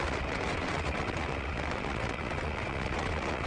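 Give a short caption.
Derbi Terra Adventure motorcycle riding at a steady cruising speed: a steady, even engine hum under heavy wind rush over the mounted camera.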